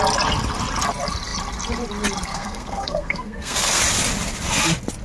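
Water poured from an aluminium pail into a large aluminium cooking pot, trickling and dripping as the pour ends. About three and a half seconds in, a louder rushing hiss lasts just over a second.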